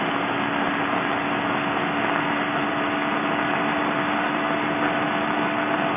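Motorcycle's parallel-twin engine running at a steady highway cruise, its hum holding one pitch, under a constant rush of wind on the microphone.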